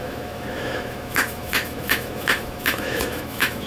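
Fingers snapping about seven times, evenly, a little under three snaps a second, starting just over a second in, to test the microphone of a sound-activated flash and camera trigger.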